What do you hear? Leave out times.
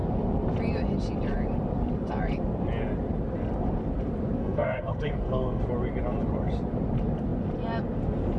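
Steady low rumble of a moving vehicle, with indistinct voices over it.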